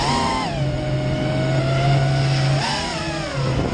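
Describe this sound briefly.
iFlight Archer 220 FPV quadcopter's brushless motors and propellers whining in flight, heard from the onboard camera.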